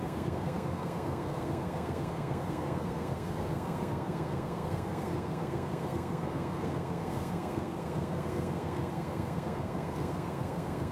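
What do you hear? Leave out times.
Steady drone of a ship's engine over a hiss of wind and water.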